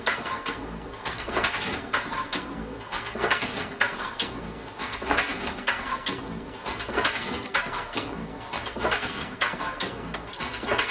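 Paperboard candy carton being creased and folded by hand, making crisp clicks and rustles, over a low rhythmic clatter that repeats about every two seconds.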